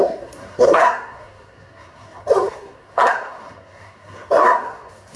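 A dog barking: five loud single barks, spaced about a second apart, the last one just before four and a half seconds in.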